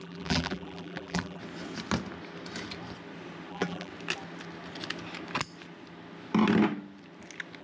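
Kitchen shears snipping through the shell of a frozen lobster tail: a series of separate sharp clicks and cracks, then a louder crunch about six and a half seconds in as the shell is broken apart by hand.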